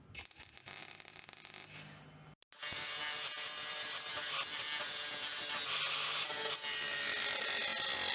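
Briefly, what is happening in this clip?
Two short bursts of hissing crackle.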